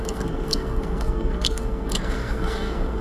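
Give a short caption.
Close-up eating sounds of a person chewing and tearing apart spicy rabbit heads by hand, with many irregular sharp wet clicks and smacks, over a steady low hum.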